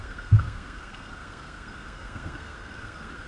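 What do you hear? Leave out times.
Low thumps and knocks from a Feelfree Lure 11.5 kayak being paddled, with its loose camera mount being jolted.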